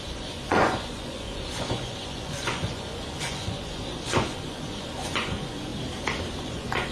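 Kitchen knife dicing melon on a wooden cutting board: the blade knocks on the board at an uneven pace, about once a second. The loudest knock comes about half a second in.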